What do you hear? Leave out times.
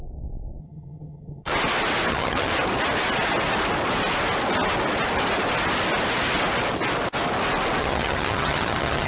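Loud, steady rushing hiss of wind on the microphone of a camera mounted on a moving motorcycle, with no engine note standing out.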